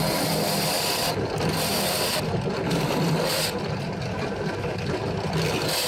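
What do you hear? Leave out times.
Bench drill press running with a Forstner bit boring a large hole into a thick wooden disc: a steady motor hum with brighter rasping surges each time the bit is fed into the wood.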